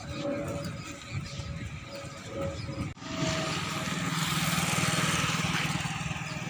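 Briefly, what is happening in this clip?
Highway traffic.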